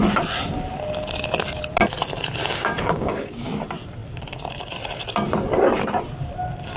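A steel ladle stirring boiling green tea in an aluminium saucepan, knocking and scraping against the pot a few times, with the bubbling of the boil underneath. The tea is being cooked hard to bring out the colour of the kahwa for Kashmiri chai.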